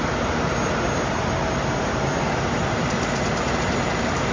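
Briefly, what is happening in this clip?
Heavy-duty truck's diesel engine running steadily, with a faint whine that comes and goes and a few light metallic ticks.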